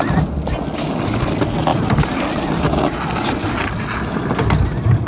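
Skateboard wheels rolling with a steady rumble, broken by sharp clacks of the board: two about one and a half seconds in and several more near the end.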